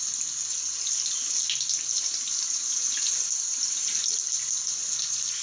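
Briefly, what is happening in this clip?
Bathroom tap running steadily into a washbasin, the stream splashing over a burnt shoe as hands rinse and turn it, with scattered small knocks and clicks throughout.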